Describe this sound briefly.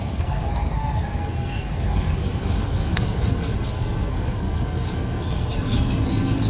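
Several birds calling and chirping, short whistles, glides and trills at different pitches, over a low rumble.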